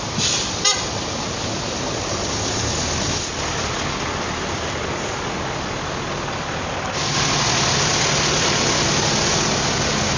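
Vehicle engines running in a bus parking lot, with a brief sharp click about half a second in. From about six and a half seconds in, a tour bus's engine idles up close with a steady low hum, and the whole sound grows louder.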